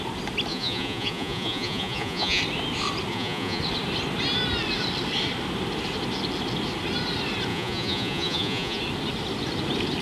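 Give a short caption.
Wild birds chirping and trilling over a steady low outdoor background.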